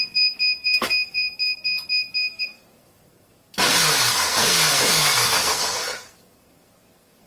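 Ladyship blender's control panel beeping about four times a second, with a click about half a second in. Then its motor runs loudly for about two and a half seconds before winding down.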